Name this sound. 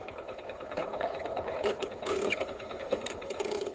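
motorcycle engine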